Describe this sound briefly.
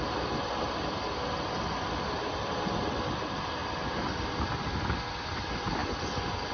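Mumbai suburban local train running: a steady rumble of wheels on the rails with a faint steady whine over it.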